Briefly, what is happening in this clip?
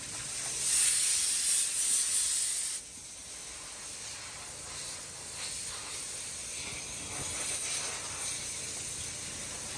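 Loud, steady airy hiss of a car-wash vacuum hose cleaning a car's interior, swelling now and then.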